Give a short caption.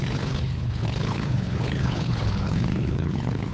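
Racing lawn mower engines running and revving, several at once, their pitch rising and falling.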